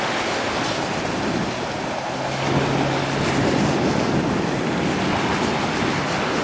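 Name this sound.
outboard motor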